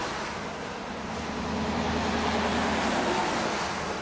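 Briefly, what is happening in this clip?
Freeway traffic rushing past.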